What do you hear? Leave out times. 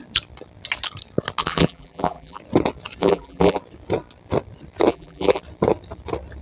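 Water-soaked slate stone crunching as it is bitten and chewed close to the microphone: a long run of sharp, irregular crunches, some much louder than others.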